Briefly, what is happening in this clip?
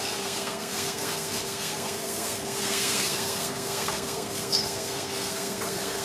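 Charcoal and hands rubbing and scraping over a large sheet of paper, with the paper rustling as a body shifts across it. The hiss swells and fades, with a few sharp taps.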